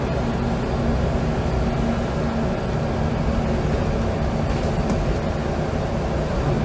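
Scania L94UB single-decker bus's diesel engine running at a steady speed under way, heard from inside the passenger saloon over a constant rumble of road noise.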